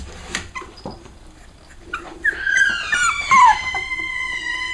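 Cavalier King Charles Spaniel puppy whining. About halfway in, a high whine starts, slides down in pitch, then holds steady. Before it come soft rustles and clicks of play on the blanket.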